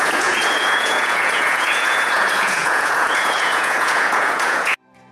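Audience applauding steadily, cutting off suddenly about four and a half seconds in.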